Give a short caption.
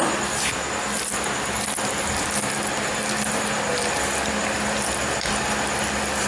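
Fingers mashing and mixing rice with boiled vegetables on a plate: soft, wet squishing with a few light clicks.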